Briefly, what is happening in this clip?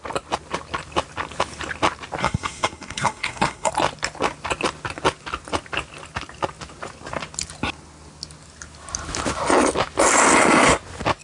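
Close-miked eating: steady crunchy chewing of garlic kimchi, with many small crunches.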